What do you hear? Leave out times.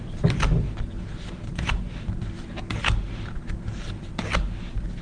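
Trading cards being slid one by one off a hand-held stack and dropped onto a pile on a playmat.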